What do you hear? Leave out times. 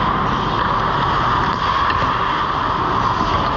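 Ice hockey play heard from inside the goal.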